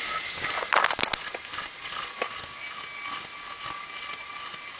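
Elegoo Centauri Carbon CoreXY 3D printer running at the start of a print: faint hiss with thin, steady high whining tones from its motors. Four sharp clicks come in quick succession about a second in.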